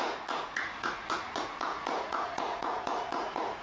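A single person clapping hands at a steady pace, about four claps a second, stopping just before the end.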